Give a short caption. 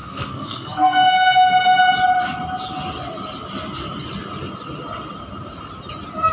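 Loaded BOXN open goods wagons rolling past with a steady rumble of wheels on rail.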